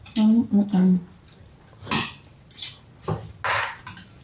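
Table sounds during a meal: a brief murmur of voice about half a second in, then several short, sharp clicks and clinks of utensils and dishes spaced over the next couple of seconds.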